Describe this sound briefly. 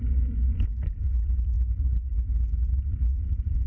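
Steady low rumble of wind on the microphone with road noise and rattle from a bicycle riding along a canal towpath.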